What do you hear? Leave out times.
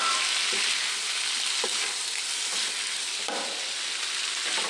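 Mixed vegetables sizzling in a wok as they are stir-fried, a steady hiss broken by a few sharp knocks of the spatula against the pan.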